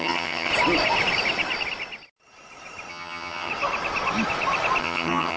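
Insects chirping in rapid, steady trains of pulses, with scattered short lower chirps among them. About halfway through, the sound cuts out abruptly and fades back in over about a second.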